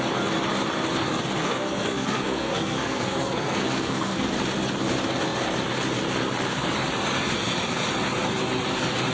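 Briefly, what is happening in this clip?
Westland Sea King helicopter turning on the ground, its twin turbines and five-blade main rotor running at a steady level.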